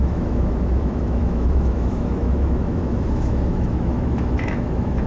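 Steady low rumbling hum of background machinery, with a few faint light clicks about three and a half to five seconds in.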